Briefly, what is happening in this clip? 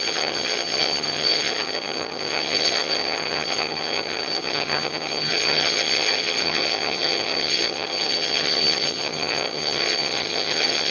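Mil Mi-26 heavy-lift helicopter running on the ground at takeoff power, a loud steady rush of rotor and turboshaft engine noise.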